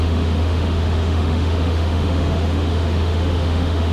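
Cessna 172S's four-cylinder Lycoming IO-360 engine and two-blade propeller droning steadily in flight, heard inside the cabin: a constant low hum with no change in pitch.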